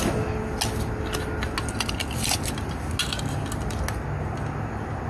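Steel tape measure being pulled out and held against a saw blade: scattered light metallic clicks and taps.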